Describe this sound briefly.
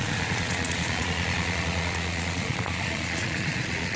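An engine running steadily at one speed, an even, rapid low pulse.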